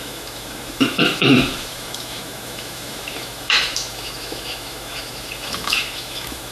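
A man clears his throat in two or three short rasps about a second in. A few seconds later a metal fork clicks sharply once against a ceramic plate as he cuts food, with a few fainter scrapes after.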